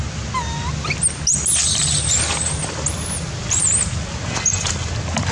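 Baby long-tailed macaque crying in a series of high-pitched squeals and short whistling cries, most of them in the first half, over a steady low rumble. These are the cries of a weaning-age baby whose mother will not let it nurse.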